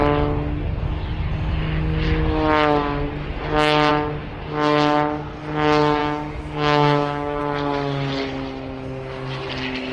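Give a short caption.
Wolf Pitts Pro aerobatic biplane's piston engine and propeller running under power, the pitch shifting up and down as it manoeuvres.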